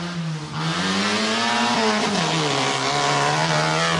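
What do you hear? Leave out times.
Rally hatchback engines revving hard through a dirt-road bend, the pitch climbing and dropping with throttle lifts and gear changes, over the noise of tyres scrabbling on the loose surface. One car passes first.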